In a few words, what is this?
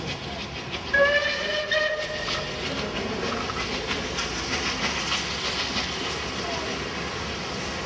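steam locomotive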